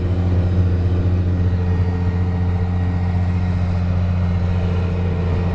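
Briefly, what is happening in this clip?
New Holland Genesis 8770 tractor's remanufactured diesel engine running steadily under heavy load while ploughing heavy clay, at about 1,780 rpm.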